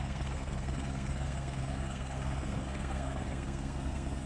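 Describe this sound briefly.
Light helicopter running at close range: a steady low rotor beat under a high turbine whine.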